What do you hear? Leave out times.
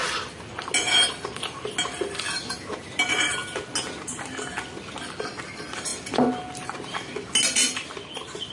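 A metal fork and spoon scraping and clinking against a ceramic bowl as the last noodles are scooped up, in short irregular strokes.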